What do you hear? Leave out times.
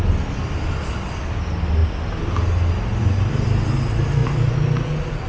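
Sharp knock of a tennis ball struck by a racket on a serve, with a few more single ball knocks later.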